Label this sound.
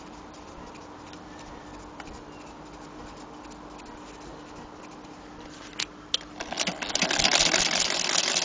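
sewing machine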